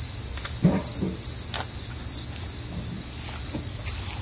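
Crickets chirping in a steady, pulsing trill, with a short, soft low sound about a second in.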